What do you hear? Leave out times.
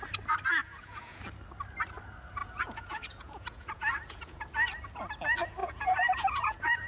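Guinea fowl calling loudly, short calls repeated in quick succession.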